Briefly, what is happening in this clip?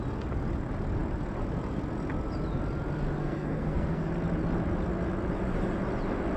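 Whine of an e-bike's electric motor, rising in pitch as the bike picks up speed, holding steady.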